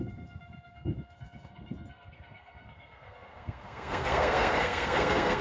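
Railway level-crossing warning bell ringing while a train goes by, played at four times speed. It ends in a loud rush of noise lasting under two seconds near the end.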